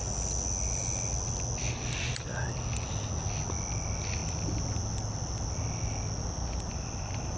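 Crickets trilling in a steady, continuous high-pitched night chorus, with one sharp click about two seconds in.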